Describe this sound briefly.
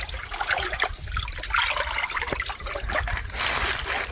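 Shallow river water lapping and trickling at the reedy shore.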